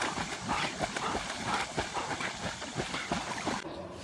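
Water splashing as dogs swim and paddle in a pond: a dense run of uneven splashes over a steady wash of water noise, stopping abruptly just before the end.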